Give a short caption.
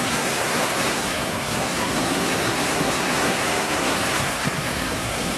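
Ocean surf breaking and washing on a beach, a steady wash of noise.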